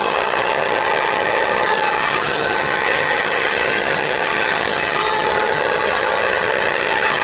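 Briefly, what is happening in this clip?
Handheld air blower running steadily, pushing wet fluid acrylic paint around a canvas.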